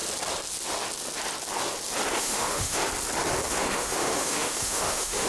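Footsteps plunging down a steep slope of loose dry dirt and grass. Each step is a crunching, sliding scuff, about two a second, over a steady hiss.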